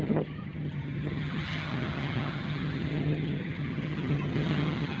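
Wind buffeting the microphone over the steady wash of waves on the shore.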